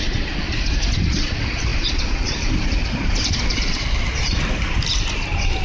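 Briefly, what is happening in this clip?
Street ambience: a steady low rumble of traffic, with many short chirps of small birds scattered throughout.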